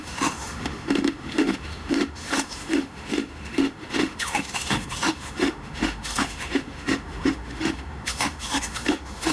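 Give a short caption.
Thin ice cubes being bitten and chewed: a fast, steady run of crisp crunches.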